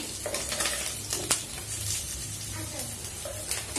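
Small whole fish frying in hot oil in a nonstick pan, sizzling steadily, with repeated clicks and scrapes of a metal spatula turning and lifting them.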